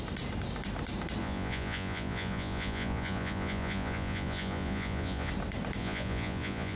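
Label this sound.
wire handling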